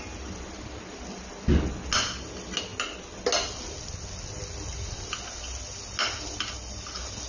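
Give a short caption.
Metal tongs clinking and scraping against a stainless steel pot as French beans are tossed in melted butter, in irregular clicks with a faint sizzle underneath.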